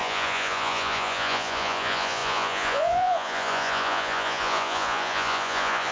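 Many unicorn ground fountain fireworks burning at once: a steady, dense hiss of spark jets. A short rising-then-falling tone stands out about two and a half seconds in.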